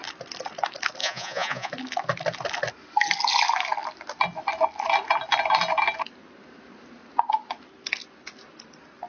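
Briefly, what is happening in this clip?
A run of kitchen preparation sounds: clicks, scrapes and liquid sounds of utensils in a ceramic pot and a glass bowl as milk and mango purée are mixed.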